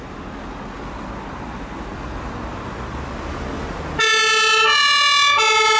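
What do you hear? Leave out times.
Road traffic running.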